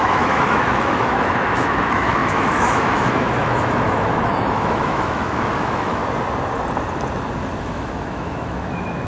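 Road traffic passing on a city street: a steady rush of car engines and tyres, a little louder in the first half and easing off toward the end.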